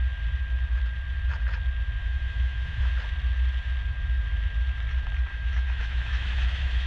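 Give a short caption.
Wind noise on the microphone of a camera mounted on a flying RC glider.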